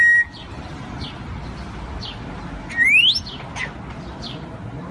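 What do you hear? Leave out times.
Indian ringneck parakeets giving short sharp chirps and gliding whistles.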